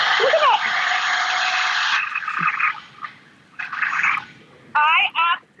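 Shark stick vacuum, used handheld, running with its nozzle on a rubber car floor mat and sucking up loose grit. The running sound stops about two seconds in and tails away, with a second brief burst of suction about four seconds in.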